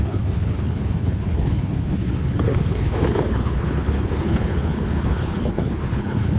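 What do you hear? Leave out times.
Steady low rumble of a vehicle on the move through city traffic: engine, tyre and wind noise, with faint rising and falling engine notes from other traffic.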